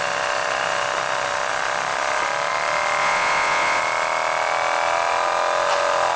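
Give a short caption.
Compressed air hissing through a tiny pneumatic motor made entirely of paper.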